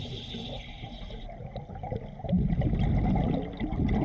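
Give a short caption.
Scuba diver breathing through a regulator underwater.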